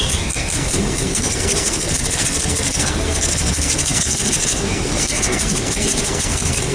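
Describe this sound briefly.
A bar of chocolate being grated on a handheld stainless-steel flat grater: runs of quick scraping strokes with a few short pauses.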